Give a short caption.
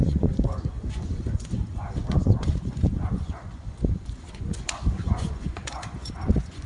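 Indistinct chatter among a small group of people, with many short clicks and knocks from shoes on concrete and pats on the back as they hug and shake hands, over a low rumble.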